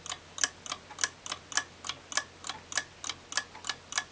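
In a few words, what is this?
clock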